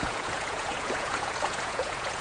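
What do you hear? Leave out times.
A stream of running water flowing steadily: an even rush with small scattered splashes.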